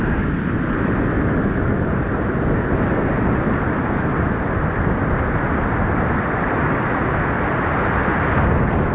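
Churning surf and whitewater rushing steadily, heard close up at the water's surface.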